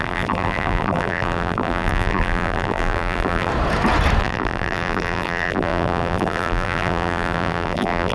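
Spinning reel being cranked on a rod: a string of short, light clicks, roughly two a second, over a low steady rumble.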